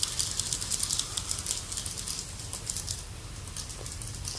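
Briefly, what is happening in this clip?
Model train running on sectional track, faint: its wheels click rapidly over the rail joints over a soft motor whine, both fading as the train moves away.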